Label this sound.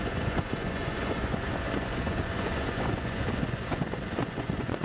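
helicopter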